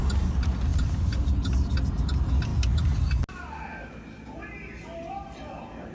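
Steady low rumble of road noise inside a moving car's cabin, with scattered light ticks, cutting off abruptly about three seconds in; after it a much quieter room hum with faint voices.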